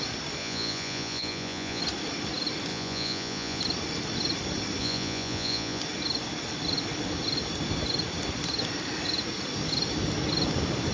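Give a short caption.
Night insects.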